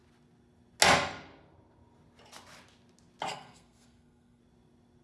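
Hammer blows on a hand-held steel chisel set against a rusty steel shock mount bracket: a sharp metallic strike with a short ringing decay, a lighter knock, then a second strike.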